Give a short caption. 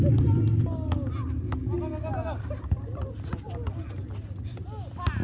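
Scattered voices of volleyball players calling out across an outdoor court. A vehicle passes early on.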